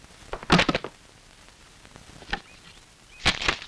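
Short sharp taps and knocks from footsteps and from a book being handled on a wooden desk: a quick cluster about a second in, a single knock midway, and another quick run of taps near the end as the register is opened and its pages turned.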